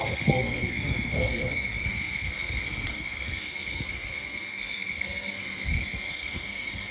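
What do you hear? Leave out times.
Steady chorus of insects, probably crickets.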